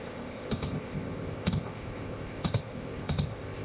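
Computer mouse button clicking four times, about once a second, several of them as quick double clicks.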